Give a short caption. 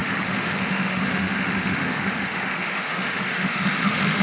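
HO-scale model passenger train running by behind a pair of GP9 diesel locomotives: a steady rolling rumble with a constant low hum.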